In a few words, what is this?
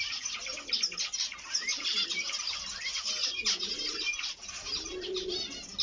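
birds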